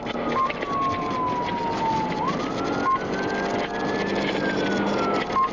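Police car siren on a slow wail, gliding down and up in pitch over several seconds, heard from inside the car over steady engine and road noise. A short beep sounds about every two and a half seconds.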